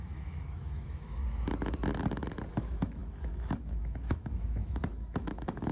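Aerial fireworks shells bursting overhead: a dense spell of crackling starts about two seconds in, followed by a string of sharp bangs and pops.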